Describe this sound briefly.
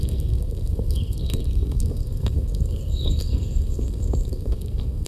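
Daytime forest-and-bonfire ambience: a wood fire crackling with scattered sharp pops and small birds chirping, over a steady low rumble.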